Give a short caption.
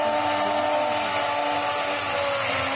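Electric hand blender running in a steel pot, pureeing thick boiled raw-mango pulp with sugar and spices. Its motor pitch sags and recovers again and again as the blade bogs down in the pulp.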